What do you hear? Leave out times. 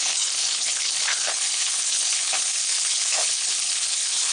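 Chopped onions frying in hot oil in a metal kadai, with a steady loud sizzle. A spatula scrapes and knocks irregularly against the pan as the onions are stirred, the first stage of frying them until golden.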